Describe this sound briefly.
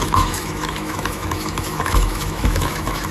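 Plastic spoon stirring and scraping a thick shampoo-and-baking-soda slime in a plastic food container: a quick, uneven run of small clicks, scrapes and squelches, with a few louder knocks of the spoon against the container.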